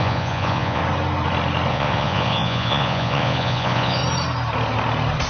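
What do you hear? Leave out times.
Heavy vehicle engine running steadily at a low, even speed.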